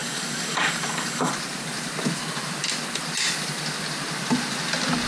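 Scattered sharp metal clicks and clinks, about six spread a half-second to a second apart, as sockets and an adapter are handled and fitted onto a cordless impact driver.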